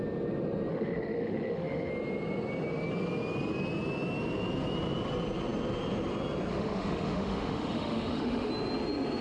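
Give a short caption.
Small turbojet engine running at idle with a steady roar.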